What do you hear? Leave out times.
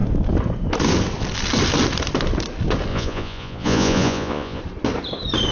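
Fireworks going off in quick succession.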